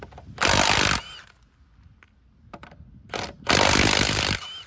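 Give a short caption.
Cordless impact wrench undoing a car's wheel bolts.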